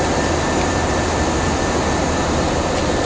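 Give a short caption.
Steady in-cabin noise of an Airbus A321-231 climbing after takeoff: the rush of airflow over the fuselage and the low drone of its IAE V2500 turbofans, heard from the front of the cabin by the window, with a faint thin high whine running through it.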